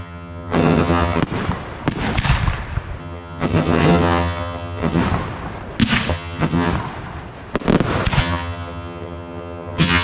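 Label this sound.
fireworks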